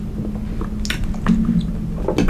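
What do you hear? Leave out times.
A person chewing food close to the microphone, with about four short wet mouth clicks and smacks spread through.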